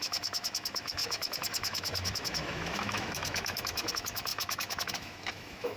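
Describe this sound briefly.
Wooden handle of a Sardius table tennis blade being rubbed and sanded by hand.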